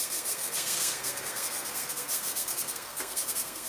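Fingertips rubbing grated white pastel dust across black cardstock: a faint, soft brushing of skin on paper in quick repeated strokes.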